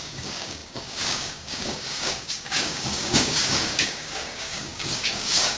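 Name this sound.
dog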